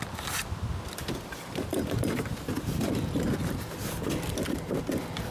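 Plastic body panels of an ATV being pulled and pried by hand: irregular knocks, clicks, scrapes and creaks as the footwell cover is worked loose from where it locks under the fender.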